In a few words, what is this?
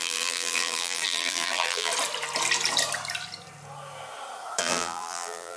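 pouring water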